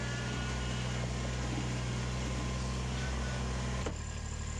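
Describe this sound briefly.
Kubota BX23S's three-cylinder diesel engine idling steadily.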